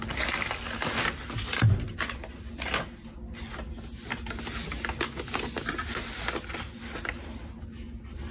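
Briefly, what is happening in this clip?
Paper and plastic packaging rustling, crinkling and tearing as a wrapped stack of loose notecards is opened and the cards are handled.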